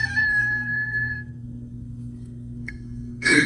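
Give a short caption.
A man's mock crying.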